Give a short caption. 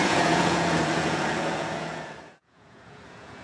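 McCormick MTX tractor's diesel engine running hard under load, pulling a sled through sand.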